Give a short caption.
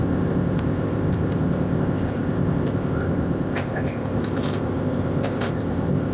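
Steady airliner cabin noise while holding for take-off: an even hum from the idling engines and the cabin air system, with scattered light clicks and rattles.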